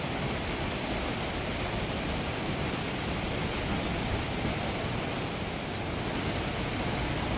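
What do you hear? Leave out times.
The Reichenbach Falls, a tall waterfall plunging down a rock face, giving a steady, dense rush of falling water.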